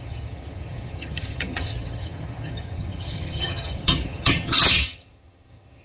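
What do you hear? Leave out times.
Sheet-metal frame of a car radio being handled: light clicks and rustling.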